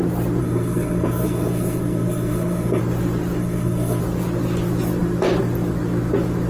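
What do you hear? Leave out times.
Dry-erase marker writing on a whiteboard.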